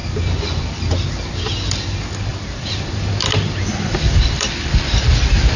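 A metal knife blade digging and prying into the brood comb and resin inside a split hollow log hive of Australian native bees, giving about four short sharp clicks and cracks, the loudest about halfway through, over a low steady rumble.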